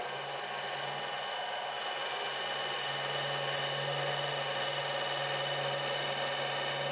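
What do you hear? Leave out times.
Sieg SC3 mini lathe running at about 1200 RPM with a steady motor whine.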